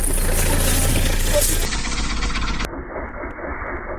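A loud, close engine running: a deep steady rumble that turns into a fast, regular throbbing about three seconds in.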